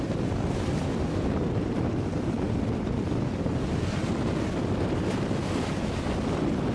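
Steady outdoor wind rumbling on the microphone, mixed with the even rush of water.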